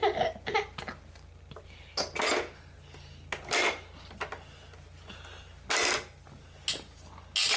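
A young child sucking and slurping noisily on the spout of a plastic sippy cup: about half a dozen short, hissy slurps at irregular intervals.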